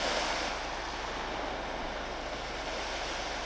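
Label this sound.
sea waves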